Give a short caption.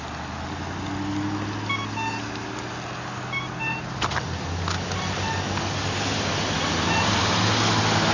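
Road traffic at a signalled intersection: car engines running and vehicles moving off and passing.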